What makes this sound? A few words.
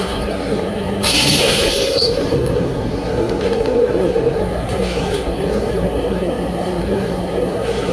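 train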